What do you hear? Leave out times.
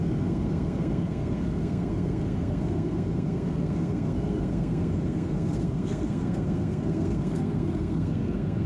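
Steady low roar inside the cabin of a Boeing 737-800 in flight: engine and airflow noise heard from a window seat over the wing.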